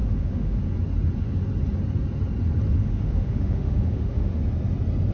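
Steady low rumble of a car driving on a dusty unpaved road, engine and tyre noise heard from inside the cabin.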